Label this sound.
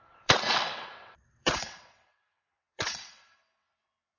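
gunshot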